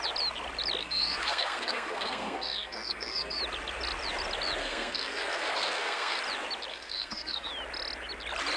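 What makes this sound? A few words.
birds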